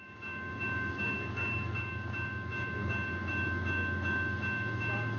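Level-crossing warning bell ringing continuously with a steady metallic tone, over the low rumble of approaching diesel freight locomotives.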